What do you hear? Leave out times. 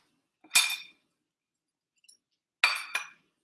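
Metal chopsticks clinking against dishes as food is picked up: sharp ringing clinks, about eight of them, several coming in quick pairs.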